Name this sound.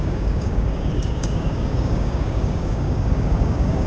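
traffic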